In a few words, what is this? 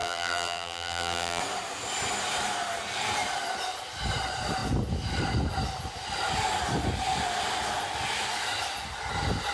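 train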